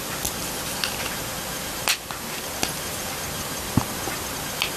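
Small plastic Playmobil pieces clicking as they are handled and fitted into place: about six sharp separate clicks, the loudest about two seconds in.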